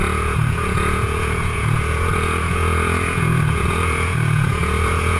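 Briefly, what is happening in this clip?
Small dirt bike engine running while the bike is ridden.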